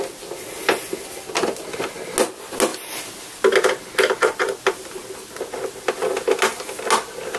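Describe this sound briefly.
Screwdriver backing screws out of the plastic back cover of an HP Envy 23 all-in-one PC: light, irregular clicks and ticks of the tool and screws, with brief handling rustle.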